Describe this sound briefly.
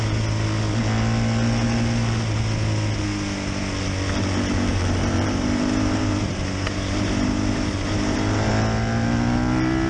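Britten V1000's 999 cc 60° V-twin engine running hard on track. It revs up in rising sweeps, dropping in pitch at each gear change about half a dozen times, with steady wind noise on the onboard microphone.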